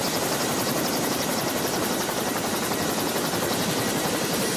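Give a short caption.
A CH-47 Chinook's twin turbine engines and tandem rotors running on the ground, heard close by at its open rear ramp.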